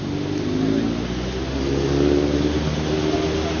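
Low engine hum of a motor vehicle running nearby. It swells a little towards the middle and eases off again.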